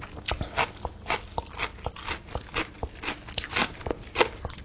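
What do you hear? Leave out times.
Close-miked crunching and chewing of fresh whole cucumber.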